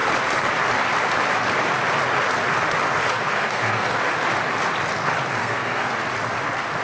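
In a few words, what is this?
applause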